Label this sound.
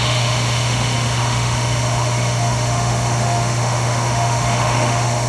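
mains hum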